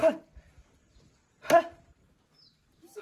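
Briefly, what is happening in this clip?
A heavy wooden pole striking down.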